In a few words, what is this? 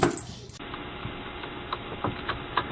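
keyboard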